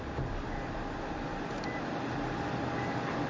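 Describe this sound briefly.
Wind blowing over the microphone in an open field ahead of a supercell thunderstorm: a steady, low rumbling rush that slowly grows louder.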